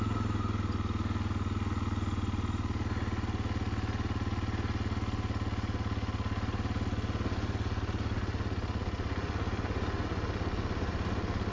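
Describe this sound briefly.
Kawasaki KLX230R dirt bike's single-cylinder four-stroke engine running while ridden.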